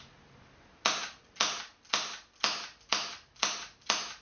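HFC HG-125 non-blowback green-gas airsoft pistol firing seven shots in quick succession, about two a second, each a sharp pop trailing off briefly. Its self-cocking trigger needs no cocking between shots.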